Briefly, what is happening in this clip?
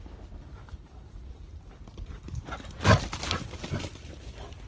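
A dog crashing through wet, long grass and undergrowth.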